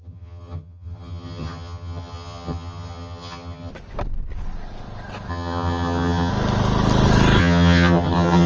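A car driving, its engine and tyre noise growing steadily louder over several seconds as it comes closer.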